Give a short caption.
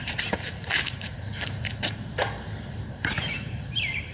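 Basketball bouncing on an asphalt court during dribbling drills.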